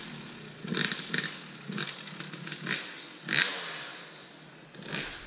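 Yamaha YZ250 two-stroke dirt bike engine revving in a series of short throttle bursts as it rides away, fading with distance.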